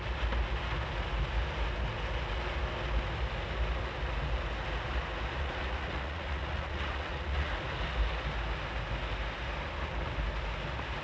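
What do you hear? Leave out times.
Heavy rain falling on a Jeep's roof and windshield, heard from inside the cabin while driving. Under it runs a steady low rumble of engine and road noise.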